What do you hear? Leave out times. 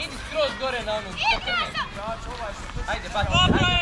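Children and adults shouting calls across a youth football pitch during play, voices rising and falling in pitch.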